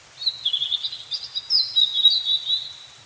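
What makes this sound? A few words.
songbird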